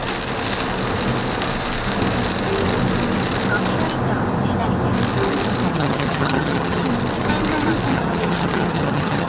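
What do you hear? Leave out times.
Steady cabin noise of a car driving at speed on a wet expressway in rain: tyre hiss on the wet road with a low drone from the engine and road.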